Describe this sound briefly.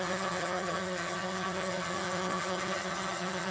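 DJI Phantom 3 Professional quadcopter hovering, its four propellers giving a steady buzz made of several held pitches.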